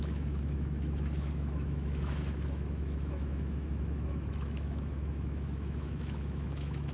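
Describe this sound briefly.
Fast-flowing river water rushing steadily, with a deep, even rumble and a fainter hiss above it.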